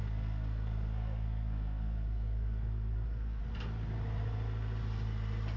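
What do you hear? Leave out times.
Komatsu PC60 excavator's diesel engine running steadily as the machine works, digging, lifting and swinging a bucket of soil.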